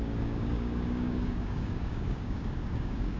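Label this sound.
motorcycle engine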